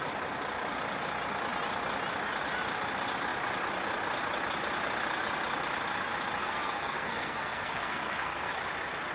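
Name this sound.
truck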